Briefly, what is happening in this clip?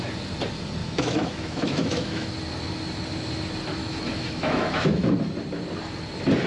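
A boat engine runs with a steady drone, broken several times by clattering and scraping as metal-framed cuttlefish pots are dragged and knocked about on the deck.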